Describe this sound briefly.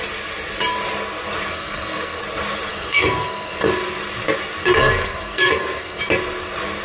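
Potato chunks and green chillies sizzling in oil and spice masala in an aluminium pot, while a slotted metal spatula stirs them and clinks and scrapes against the pot. The sizzle is steady.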